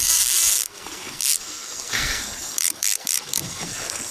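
Wind buffeting the microphone and water noise on an open fishing boat, while a conventional fishing reel is cranked. The hiss drops sharply about half a second in, and a few short gusts follow.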